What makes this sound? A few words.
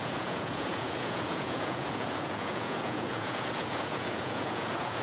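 wind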